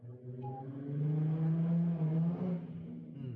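A motor vehicle's engine running close by, swelling to its loudest about one and a half seconds in and then fading away.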